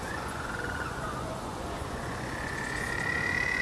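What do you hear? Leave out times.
Little penguins calling.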